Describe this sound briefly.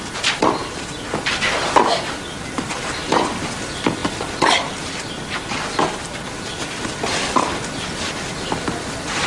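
Tennis ball struck back and forth by racquets in a baseline rally on clay.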